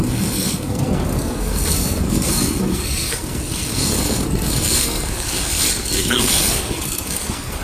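Sport-fishing boat's engines running steadily in reverse as the boat backs down on a hooked marlin, with a low rumble and wind on the microphone.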